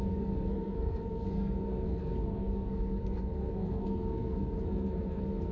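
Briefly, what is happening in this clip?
Jet airliner cabin noise while taxiing: a steady low rumble with a steady engine hum and whine.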